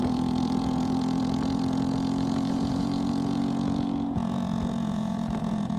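A vehicle engine running steadily at speed, with a dense noisy rush over it. Its pitch eases down slightly about four seconds in.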